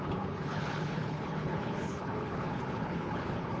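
Steady engine and tyre noise from a moving car, heard from inside the vehicle, with a low hum under the road noise.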